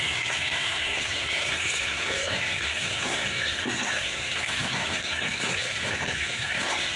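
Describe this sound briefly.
Water trickling steadily, with a few scattered sharp clicks and knocks over it.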